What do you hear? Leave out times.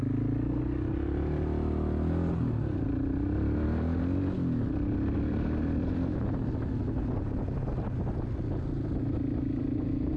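Four-stroke single-cylinder dirt bike engine running under way at part throttle.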